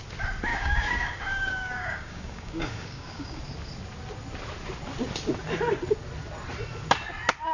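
A rooster crowing once, a long call about half a second in. Near the end come two sharp cracks as a wooden paddle is swung.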